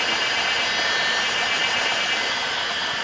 種瓜坑溪, 成功里, Nantou County - River and Cicada sounds
River sound, Cicada sounds, Faced woods
Zoom H2n MS+XY
18 May 2016, ~13:00